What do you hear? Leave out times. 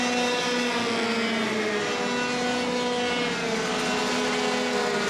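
Several go-kart engines running together at racing speed, their pitch rising and falling as they accelerate and back off.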